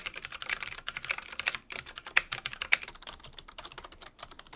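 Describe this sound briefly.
Fast typing on a Razer Ornata V2's mecha-membrane keys, giving soft clicks without a loud bottom-out.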